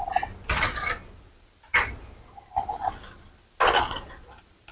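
Handling noises: several separate sharp clicks and light knocks as a hand takes an egg out of a wooden canary cage to check it with a flashlight.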